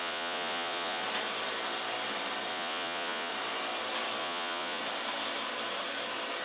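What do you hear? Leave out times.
Battery-powered toy fishing game running: its small motor and plastic gears turning the pond with a steady, loud mechanical whir and clatter, with an occasional light click.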